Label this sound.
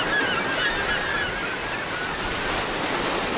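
ocean waves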